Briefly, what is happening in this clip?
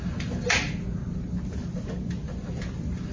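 Low steady room hum with scattered light clicks and knocks as a balloon is handled into liquid nitrogen.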